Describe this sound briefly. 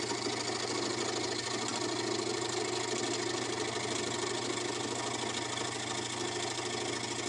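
Scroll saw running, first free with a steady hum.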